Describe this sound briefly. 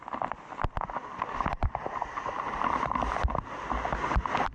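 Waterfall rushing, a steady even noise.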